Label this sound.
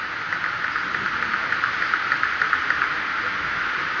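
tennis ball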